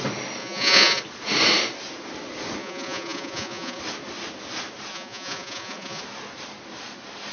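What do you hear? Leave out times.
A terry towel rustles softly as it is rubbed over a freshly bathed wet cat.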